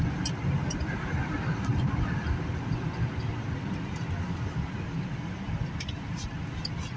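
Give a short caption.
Road noise inside a moving car's cabin: a steady low rumble of tyres and engine that rises and falls a little.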